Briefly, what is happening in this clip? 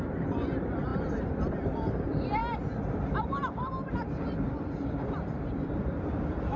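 Vintage R1 subway car running through a tunnel.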